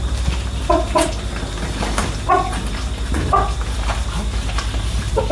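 Several short pitched animal calls, each a fraction of a second long, coming about a second apart over a steady low hum.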